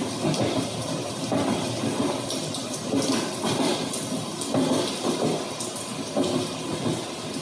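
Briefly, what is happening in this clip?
Rain recorded in a backyard, falling with many irregular drips and splashes, mixed with the sound of riding inside a moving train.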